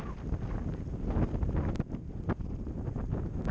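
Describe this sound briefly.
A horse cantering on a grass track: hoofbeats thud again and again under loud wind rush and buffeting on the microphone.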